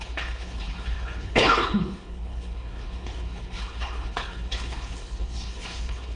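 A person coughs once, about one and a half seconds in, the loudest sound here. Around it come short rustles of paper pages being handled, over a steady low hum.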